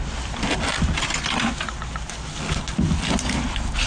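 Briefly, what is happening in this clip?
Steel halibut longline hooks clinking and knocking as they are pulled from a hook tub and baited by gloved hands with chunks of fish: scattered, irregular clicks over a steady low rumble.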